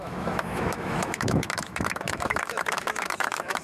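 A small group of people applauding, many irregular hand claps, with voices talking underneath.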